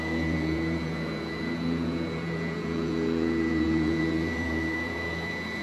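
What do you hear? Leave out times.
Sanitaire S675 upright vacuum cleaner running on a rug. Its plastic-top motor makes a steady high whine over a low hum.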